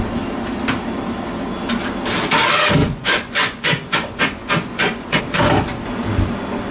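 A power drill driving a screw into the wall to mount a bracket: one longer run about two seconds in, then a quick series of short pulses, about four a second, that stop about five and a half seconds in.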